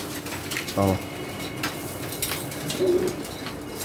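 Domestic pigeons cooing softly, with one low coo about three seconds in.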